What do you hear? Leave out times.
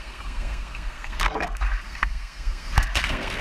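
Whitewater of a river in flood rushing steadily, with a low rumble of water and wind buffeting the microphone.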